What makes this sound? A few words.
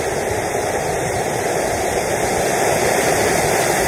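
wind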